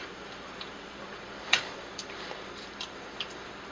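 A few faint clicks of plastic parts as a large plastic robot toy's wing feathers are handled and fitted, with one sharper click a little under halfway through.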